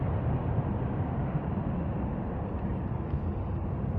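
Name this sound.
jet aircraft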